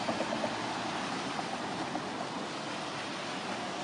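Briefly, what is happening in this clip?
Steady roar of city street traffic.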